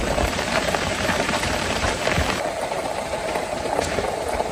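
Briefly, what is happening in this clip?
Steady bubbling and patter with scattered small ticks: a pot of mille-feuille nabe simmering on a camp burner, with rain falling on the shelter overhead.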